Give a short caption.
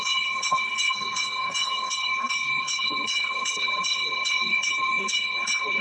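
Temple bell ringing without pause through a puja.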